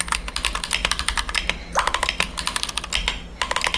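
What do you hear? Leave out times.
Fast typing on a Tofu 60 mechanical keyboard with a brass plate, lubed and filmed Everglide Dark Jade linear switches and PBT OEM-profile blank keycaps: a quick, continuous run of keystrokes.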